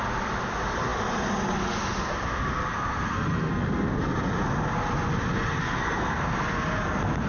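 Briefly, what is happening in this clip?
Steady rushing traffic noise with wind, heard while riding a bicycle, swelling and fading as vehicles pass.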